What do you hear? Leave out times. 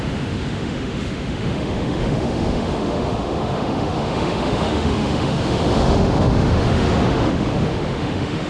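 Surf breaking on a sandy beach.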